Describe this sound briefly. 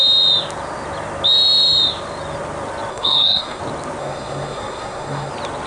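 A dog-handling whistle blown in separate blasts.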